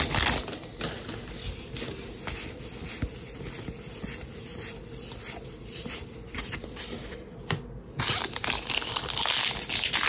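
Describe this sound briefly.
Baseball card pack wrappers being torn open and crinkled.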